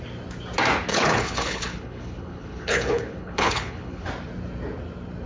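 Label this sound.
handling noise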